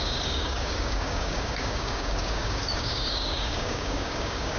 all the mornings of the ... - mar 10 2013 sun
Maribor, Slovenia, 10 March 2013